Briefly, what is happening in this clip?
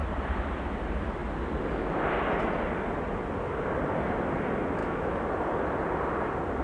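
Airbus A321 airliner's twin jet engines at takeoff thrust as it climbs away.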